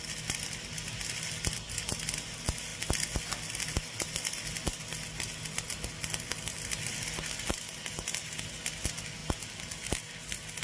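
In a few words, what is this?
welding arc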